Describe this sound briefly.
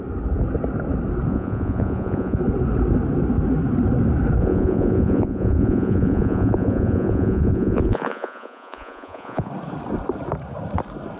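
Muffled underwater noise picked up by a phone sealed in a plastic bag while swimming: a heavy, dull rumble of moving water with scattered crackles.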